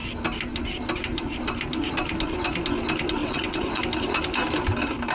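8 HP Bharat diesel water-pump engine being cranked by hand to start it, giving rapid, irregular mechanical clicking several times a second as it turns over without firing.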